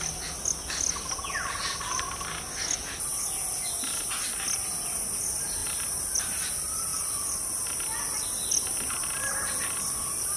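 Garden ambience: insects keep up a steady high-pitched drone that grows louder about a third of the way in, while birds give scattered short chirps and whistled calls over it.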